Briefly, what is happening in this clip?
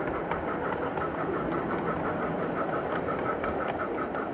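Battery-electric steam-outline locomotive climbing a 4% grade under throttle. Its Phoenix sound card plays steady, rhythmic steam-exhaust chuffing over the noise of its wheels on the rails.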